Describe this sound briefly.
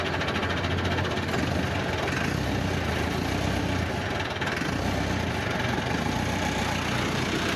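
A loud, steady engine running with a rapid knocking rattle.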